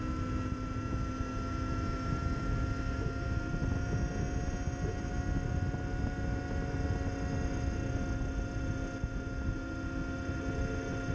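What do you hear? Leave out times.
Energica Ego electric motorcycle under way: the electric motor and drivetrain give a steady whine of several pitches over wind and road noise.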